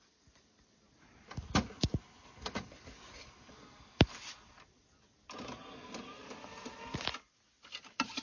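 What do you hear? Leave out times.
Sony HCD-FR8 DVD receiver's disc drive ejecting a CD: faint clicks from the front-panel buttons and mechanism, a small motor whirring as the disc is driven out, and clicks and knocks of the disc being handled.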